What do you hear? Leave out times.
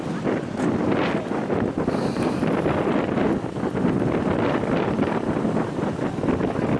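Wind buffeting the camera's microphone: a steady loud rush that swells and drops in irregular gusts.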